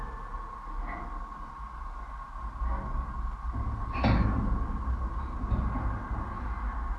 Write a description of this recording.
Dual contact microphone recording of a metal fence, placed beneath a large willow tree. Tree branches are swaying in the wind and brushing against the fence, resulting in random reverberating percussive sounds. Also, a nearby highway traffic sounds are heard through the fence as a persistent resonant drone.